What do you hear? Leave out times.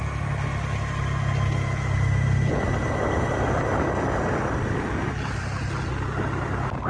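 Motor scooter engine running under way, a steady low hum with a faint whine that rises slowly.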